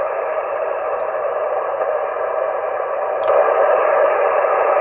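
Steady interference noise from an HF transceiver's speaker, tuned to 7.127 MHz on 40 metres, heard with a QRM Eliminator phase canceller in line. A click about three and a half seconds in as the canceller is switched off, after which the urban interference noise gets louder.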